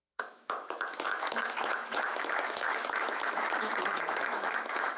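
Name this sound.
applause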